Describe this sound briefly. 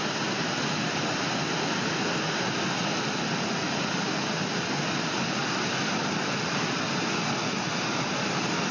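Steady rushing of fast tidal rapids and a breaking standing wave, an even roar of white water.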